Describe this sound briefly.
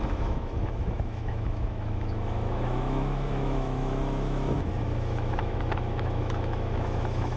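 Polaris Ranger XP 1000 UTV's twin-cylinder engine running in low gear while towing a steel drag across wet clay, its revs stepping up and down a few times.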